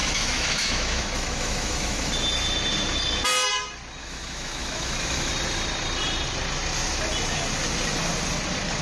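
A car horn toots once, briefly, about three seconds in. Under it, the steady low rumble of the Tata Nexon's diesel engine as the SUV rolls slowly out, with street traffic.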